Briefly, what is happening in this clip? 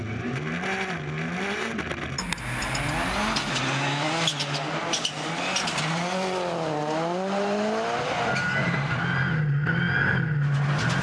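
Peugeot 208 rallycross car's engine, heard from inside the cockpit, being driven hard. The revs climb and drop over and over through gear changes and lifts, with quick blips on the downshifts.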